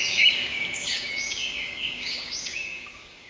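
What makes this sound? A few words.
bird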